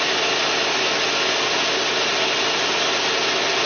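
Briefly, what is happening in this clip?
Quincy QR-25 model 325 air compressor pump running steadily, belt-driven by its electric motor.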